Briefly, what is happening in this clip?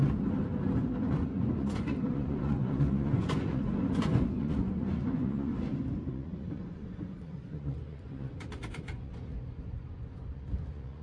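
San Francisco cable car running along its line.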